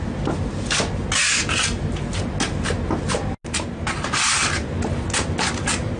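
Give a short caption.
Steel putty knife scraping across a terrazzo floor as it mixes wall putty and water into a smooth paste.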